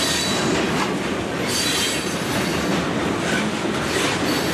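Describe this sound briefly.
Freight train passing close.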